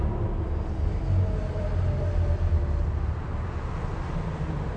Court-St.-Étienne, Belgique - N25 à Defalque
A very dense trafic on the local highway, called N25. There's a lot of trucks !
Court-St.-Étienne, Belgium, 4 October, 07:00